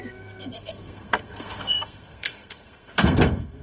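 A sheep bleats once, the call ending just after the start. A little over three seconds in, a door shuts with a loud thud.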